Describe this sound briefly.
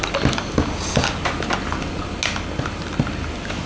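A metal spoon clicking and scraping against a plastic cup as grass jelly in syrup is scooped out and eaten: a string of sharp, irregular ticks, with soft eating sounds.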